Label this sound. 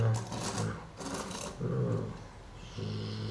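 human voice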